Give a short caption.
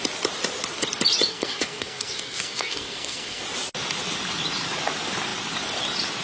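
Wooden pestle tapping and knocking in a wooden mortar while pounding chilies.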